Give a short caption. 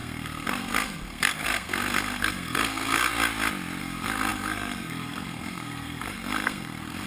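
ATV engine running hard, its pitch rising and falling repeatedly as the throttle is worked through the ride.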